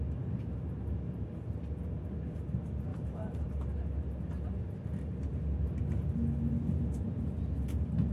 Azambuja, on the train to porto - phone conversation
a man talking on the phone during the journey to porto. the conversation went on for over two hours. in the background hum and rumble of the train.